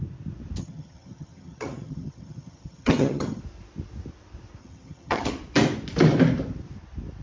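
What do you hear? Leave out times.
A series of sudden loud thumps and knocks, about half a dozen in all.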